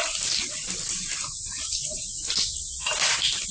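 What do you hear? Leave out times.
Whole spices (cumin seeds, bay leaf, dried red chillies, cardamom) sizzling in hot oil in a frying pan for a phoran (tempering).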